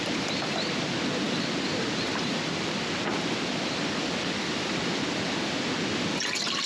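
Steady outdoor rushing noise with one short click about two and a half seconds in, then a brief, louder rustling noise near the end.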